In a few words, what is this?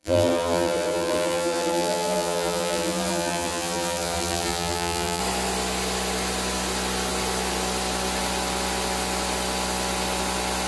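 air compressor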